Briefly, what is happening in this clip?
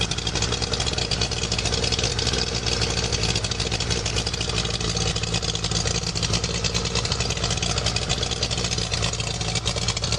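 1995 Mercury 60 hp two-stroke outboard, a three-cylinder engine, running with its cowling off.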